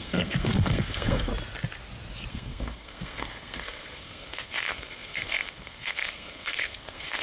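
Handling noise as cat hair is cleared from a plastic grooming brush into a glass jar, with a louder knock about a second in. Later, a run of light, sharp clicks less than a second apart.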